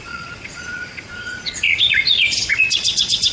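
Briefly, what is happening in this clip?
Birds chirping and calling, with bursts of fast, rapid-note trills now and then over a faint steady high tone.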